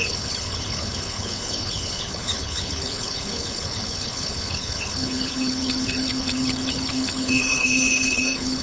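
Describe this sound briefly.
Steady chirring of crickets, a nature-ambience background.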